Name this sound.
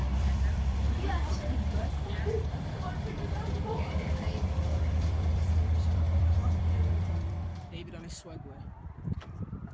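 bus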